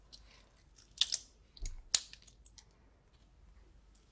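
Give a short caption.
Close-miked mouth sounds of someone eating garlic-butter prawns.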